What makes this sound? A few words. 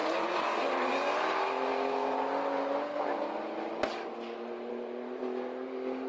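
race car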